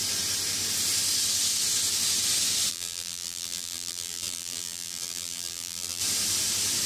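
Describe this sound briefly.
Hamburger patties sizzling in a hot frying pan.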